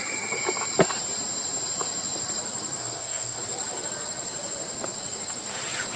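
Steady high-pitched insect chorus shrilling without a break, with one sharp click about half a second in and a few faint ticks after.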